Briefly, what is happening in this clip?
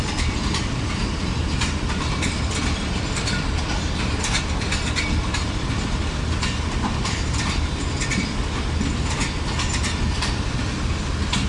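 Passenger coaches of an arriving train rolling past close by: a steady, loud rumble and low hum, with wheels clicking and clacking irregularly over the rail joints.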